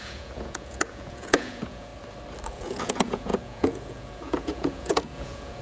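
Scattered sharp clicks and taps of a flathead screwdriver and fingers prying at the bottom cover plate of a Panasonic Toughbook CF-30, which does not come free because one screw is still in. A steady background hum runs underneath.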